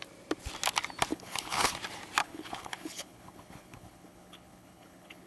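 Close crunching and clicking from someone chewing a piece of rice-based chocolate, in a cluster of sharp crackles from about half a second to three seconds in, then quiet.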